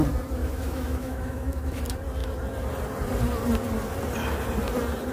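Honeybees buzzing around an opened hive, a steady hum from a colony still active in February, with a couple of faint clicks about one and a half seconds in.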